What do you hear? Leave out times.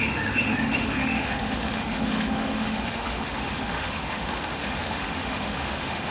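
Steady rushing background noise like running water.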